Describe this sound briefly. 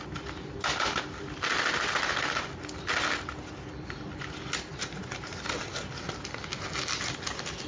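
Cardboard sweet box being opened by hand.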